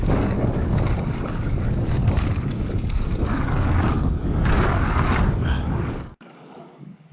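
Mountain bike riding fast down a dirt trail and onto a wooden boardwalk, heard through the rider's camera: heavy wind buffeting on the microphone over the rush of the tyres. About six and a half seconds in it cuts suddenly to a much quieter rush.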